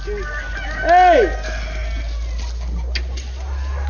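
Chickens calling: one loud squawk about a second in, rising then falling in pitch and lasting about half a second, with softer short clucks around it.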